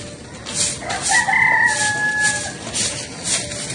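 A rooster crowing once, a single drawn-out call starting about a second in and lasting under two seconds, over a high hissing pulse that repeats about twice a second.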